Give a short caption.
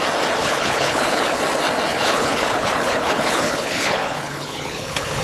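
Handheld gas torch burning with a steady hiss as it heats heat-shrink tubing over soldered wire splices.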